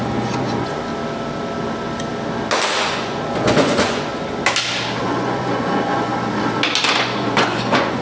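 Irregular sharp knocks, about six spread over several seconds, each with a short ring after it, over a steady low hum.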